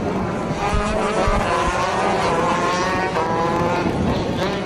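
125cc two-stroke racing kart engines running hard, their pitch climbing as they accelerate. The pitch dips briefly a little past three seconds in, then climbs again.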